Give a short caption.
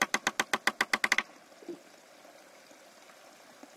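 Hammer driving nails into thick wooden blocks: five runs of rapid, evenly spaced strikes, separated by short pauses, with a few single taps between them.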